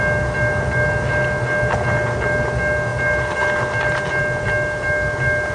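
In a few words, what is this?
rail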